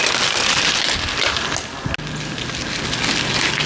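Mountain bike tyres crunching over a dirt trail strewn with dry leaves as a rider passes, with several sharp clicks and knocks. About halfway through, the sound drops to a quieter steady low hum.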